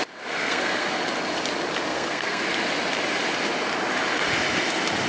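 Dry-grass wildfire burning: a steady rushing roar with scattered faint crackles. The sound drops out for a moment just after the start.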